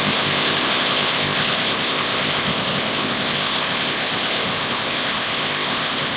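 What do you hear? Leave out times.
A tiered mountain waterfall and the cascades below it, water rushing steadily over rock.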